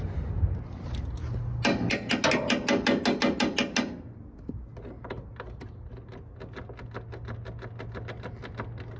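Socket ratchet wrench clicking as it is worked on a bolt: a quick run of sharp clicks, about eight a second for about two seconds, then fainter, slower clicking.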